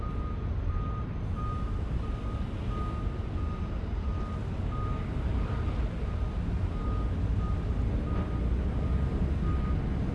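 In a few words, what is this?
reversing alarm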